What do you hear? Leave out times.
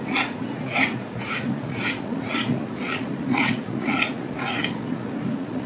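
Ceramic chef's knife mincing a shallot on a cutting board.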